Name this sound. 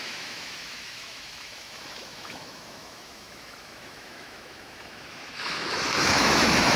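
waves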